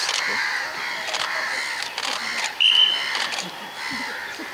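Open-air background of faint bird calls and scattered clicks, cut by one short, loud, high whistle blast about three seconds in.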